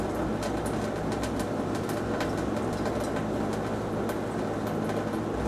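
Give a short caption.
Thin stream of tap water from a kitchen faucet trickling steadily into a stainless steel sink, with scattered light ticks and splashes as a cat's paw dips into the stream. A low steady hum runs underneath.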